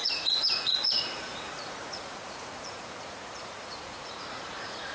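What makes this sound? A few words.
bird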